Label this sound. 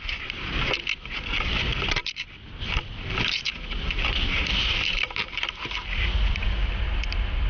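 traffic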